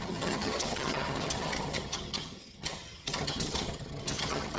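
Two Beyblade X spinning tops whirring and clashing in a plastic stadium: a rapid, dense clatter of clicks and knocks, easing briefly around three seconds in, then a loud burst of clattering near the end.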